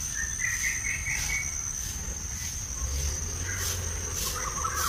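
Crickets trilling steadily at a high pitch, with short bird chirps about a second in and again near the end.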